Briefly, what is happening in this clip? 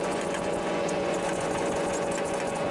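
A steady machine hum with several held tones, under constant rattling and clicking.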